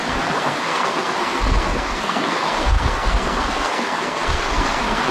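Small stream flowing and rippling over shallows, a steady watery rush, with a few brief low bumps.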